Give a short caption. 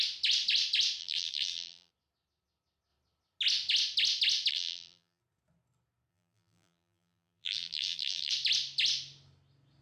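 Bar-winged prinia (ciblek) singing.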